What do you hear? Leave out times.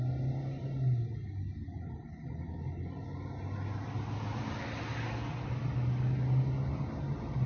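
Car engine and road noise heard from inside the cabin while driving slowly down a street.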